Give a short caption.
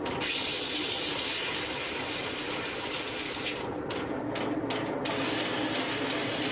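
About six sharp hammer taps splitting mother-of-pearl shell.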